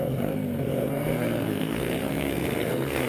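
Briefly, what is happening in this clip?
Small air-cooled four-stroke single-cylinder dirt bike engine, a Honda CRF100 with a 120 big-bore kit, revving hard with the helmet-mounted microphone close to it. Other pit bikes run alongside. The engine note rises and falls in pitch as the throttle and gears change.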